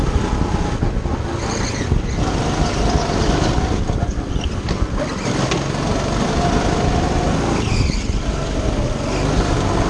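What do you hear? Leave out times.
Go-kart engine running under load, heard from the driver's seat: its pitch rises on the straights and drops each time it slows for a corner, several times over.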